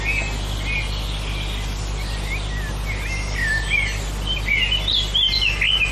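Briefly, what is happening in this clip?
Several songbirds chirping and singing in a natural field recording.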